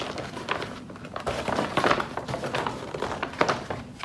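Paper rustling and crinkling as a folded paper poster is unfolded and opened out by hand, getting busier about halfway through.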